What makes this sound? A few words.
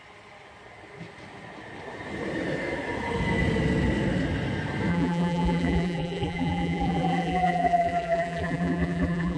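electric train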